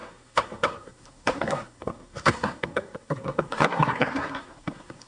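Tin snips cutting through the bottom of a plastic five-gallon bucket: an irregular run of sharp crunching snips and clicks, coming thickest around the middle.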